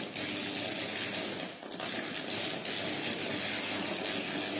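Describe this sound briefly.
Overhead electric power line short-circuiting in the rain, arcing with a loud, continuous harsh buzz.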